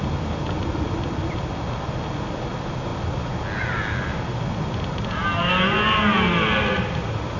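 Red deer stag roaring once in the rut, a long pitched call of about a second and a half that starts about five seconds in, with a shorter, fainter call a little before it.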